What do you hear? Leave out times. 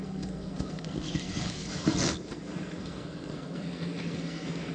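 A low, steady boat-engine drone over wind on the microphone, fading out and returning a little lower in pitch.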